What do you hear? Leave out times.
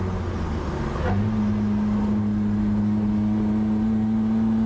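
BMW E30 320i race car's straight-six engine, heard from inside the cabin, running hard under throttle.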